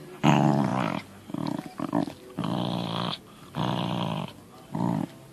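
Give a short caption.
Corgi growling in play.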